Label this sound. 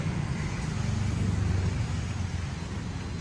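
engine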